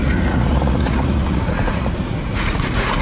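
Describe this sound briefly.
Close-up eating: chewing over a steady low hum inside a car.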